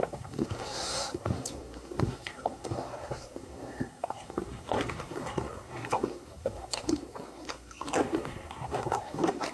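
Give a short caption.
Close-miked eating: a man chewing mouthfuls of pork curry and rice, with many short wet smacks and clicks of lips and teeth. Fingers squelch as they mix rice into the curry gravy on the plate.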